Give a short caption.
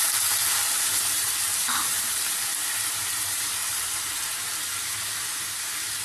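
Onion-tomato masala sizzling in hot oil in a frying pan.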